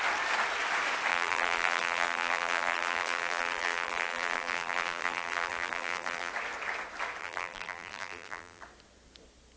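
Audience applauding, steady at first, then thinning to a few scattered claps and stopping about eight and a half seconds in.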